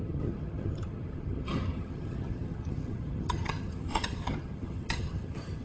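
Cutlery and tableware clinking during a meal: several sharp, light clinks in the second half, over a steady low hum of room noise.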